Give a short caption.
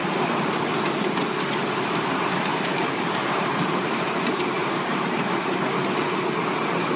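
Miniature ride-on railway train running steadily along its track, a continuous rumble of wheels on rails with a few sharp clicks.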